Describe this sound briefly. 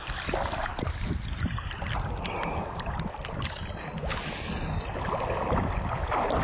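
Water splashing and sloshing right at a camera mounted on a swimming cattle dog–ridgeback cross.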